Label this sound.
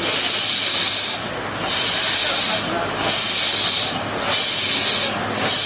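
steam locomotive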